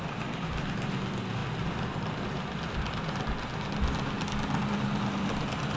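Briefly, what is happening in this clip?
N-scale model trains running on the layout track: a steady low motor hum with a light hiss and rattle of wheels on rail.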